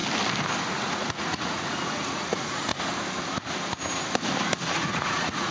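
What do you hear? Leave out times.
Aerial fireworks display: shells going off in many sharp bangs and crackles at irregular intervals over a steady rushing background.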